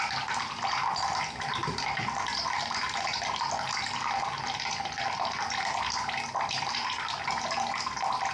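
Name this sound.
water tap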